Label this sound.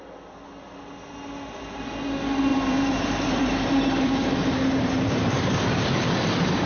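freight train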